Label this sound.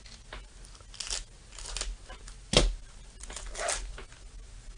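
card pack wrapper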